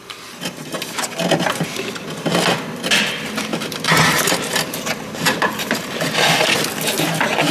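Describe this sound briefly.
Hands working a car's hood release cable out through the grille opening: a run of irregular clicks, scrapes and rattles of cable against metal and plastic.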